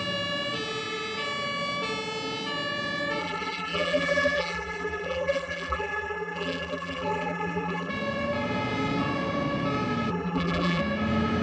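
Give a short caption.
German fire trucks' two-tone sirens (Martinshorn) alternating high and low, over diesel engines pulling away.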